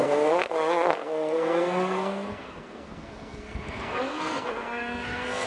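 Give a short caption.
Turbocharged four-cylinder rally cars passing at full speed one after another, their engines revving hard with the pitch climbing and dropping through gear changes. On the loose corner, the tyres throw gravel.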